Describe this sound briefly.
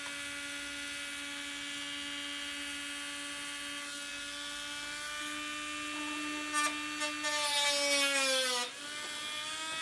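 Small Dremel-type rotary tool running with a steady high whine, its pitch dipping each time the cutting disc bites into a model railway flex-track rail.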